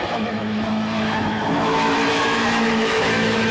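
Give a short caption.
BMW M3 GTR race car's V8 engine running hard at high revs.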